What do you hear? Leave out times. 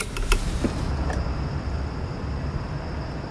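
Electric sewing machine running fast, its needle making rapid, even stitching clicks as it sews a name tape onto fabric.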